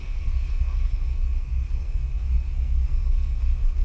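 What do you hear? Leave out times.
Low, steady rumble of a 4x4 off-road vehicle driving a trail, with a faint steady whine above it.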